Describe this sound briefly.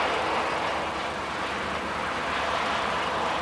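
A diesel-hauled passenger train running by: engine and wheels on the rails.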